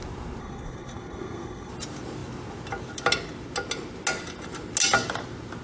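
A few scattered light metallic clicks and clinks as the oil pump and its fasteners are handled and fitted into the aluminium crankcase of a Honda CBX engine, the loudest about five seconds in.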